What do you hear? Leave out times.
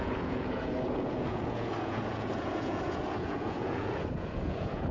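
AS532 Super Puma helicopter's twin turbines and main rotor running loud and steady through a display manoeuvre.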